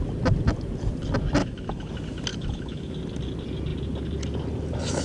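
Fingers picking through a crispy banh chheo (Khmer rice-flour crepe) with fresh leaves and bean sprouts, making scattered small clicks and crackles. Near the end there is a louder rustling crunch as a leaf-wrapped bite is eaten.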